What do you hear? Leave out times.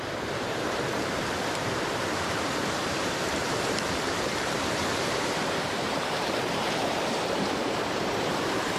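Mountain stream rushing steadily over rocks, one even wash of water.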